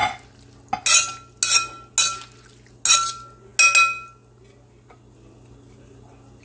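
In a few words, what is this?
spoon and bowl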